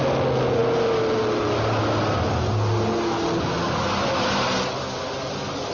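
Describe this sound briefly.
1960s Formula One race cars running at high revs as several cars pass in turn.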